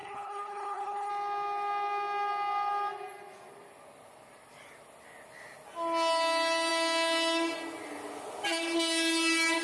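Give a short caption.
Indian Railways train horn.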